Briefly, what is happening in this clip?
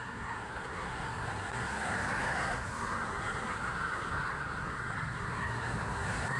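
Road traffic passing on a multi-lane highway below. Several vehicles go by one after another, each rising and fading away with engine hum and tyre whine.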